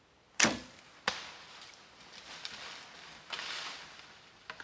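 A sharp, loud crack, then a lighter click, followed by a few seconds of rustling in dry leaves and snow as a white-tailed deer moves off out of sight.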